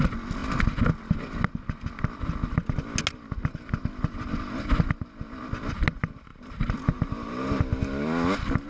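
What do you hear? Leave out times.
GasGas EC 300 two-stroke enduro motorcycle engine revving up and down as it rides over rough, rocky ground, with frequent knocks and clatter from the bike.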